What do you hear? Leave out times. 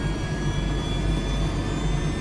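Jet engine spooling up: a turbine whine climbing steadily in pitch over a low rumble.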